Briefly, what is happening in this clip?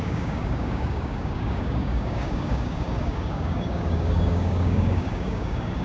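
Busy city street traffic: cars and buses passing in a steady wash of noise.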